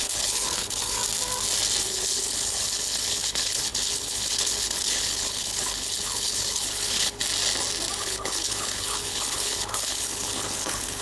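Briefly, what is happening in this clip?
Stick-welding arc from an E6013 electrode on steel.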